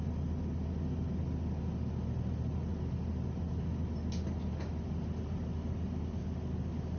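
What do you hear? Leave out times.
Steady low drone of a New Flyer XN40 natural-gas city bus running, heard from inside the cabin.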